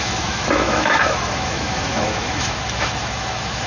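Pot of catfish pepper soup boiling over a charcoal stove, a steady sizzling bubbling, with two short sharp sounds about a second in.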